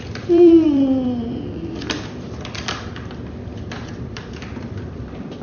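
A child's voice gives a brief wordless sound about half a second in, gliding down in pitch, followed by scattered light crinkles and clicks of a small paper-and-plastic toy wrapper being handled and opened.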